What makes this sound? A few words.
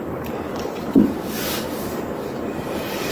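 blowing straw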